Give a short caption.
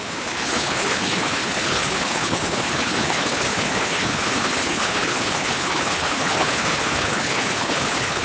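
Steady rushing of the Rhine Falls' water.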